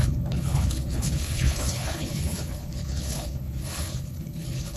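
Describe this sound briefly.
Silicone spatula mashing and folding a thick crushed-Oreo and cream-cheese mixture, scraping it around a glass bowl.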